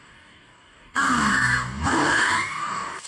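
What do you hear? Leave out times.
A man's deep laugh in two long bursts, starting after a short pause.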